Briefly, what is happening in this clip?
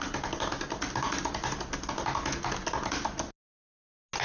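Typing on MacBook Pro laptop keyboards: rapid key clicks in several bursts, each cut off abruptly, taking turns between a 15-inch MacBook Pro's butterfly keyboard and a 16-inch MacBook Pro's scissor-switch keyboard.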